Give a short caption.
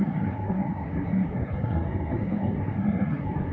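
Steady low rumble of new Toei Mita Line 6500-series subway cars rolling past on their wheels, hauled unpowered as a freight transfer.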